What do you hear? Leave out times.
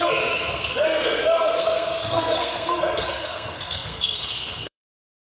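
A handball bouncing on a sports-hall floor amid players' voices and repeated long, high-pitched squeaks, echoing in the hall.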